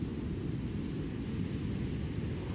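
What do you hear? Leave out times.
Ocean surf: big waves breaking and white water rushing up the beach in a steady wash.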